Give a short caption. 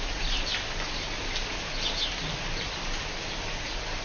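Steady light rain falling.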